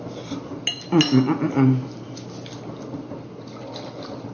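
A metal spoon clinks sharply against a plate about half a second in, followed by a brief murmur from the eater with her mouth full. Quiet eating sounds follow.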